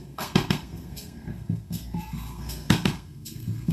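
A few light, sharp clicks and taps from hands handling small craft items on a cutting mat, the loudest a little before three seconds in.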